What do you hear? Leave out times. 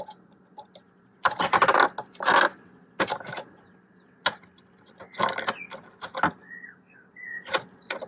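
A hooded crow working a wooden puzzle toy.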